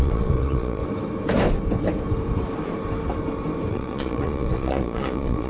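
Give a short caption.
A metal door panel being worked loose and lifted off the side of a tin coop: scraping and rattling.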